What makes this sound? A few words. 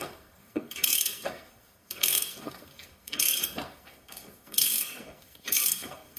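ratchet wrench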